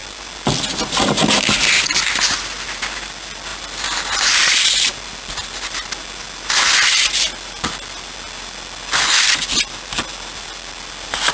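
Crisp new paper banknotes rustling and crackling as they are handled and slid over a paper envelope, in about five short bursts with a few sharp clicks between them.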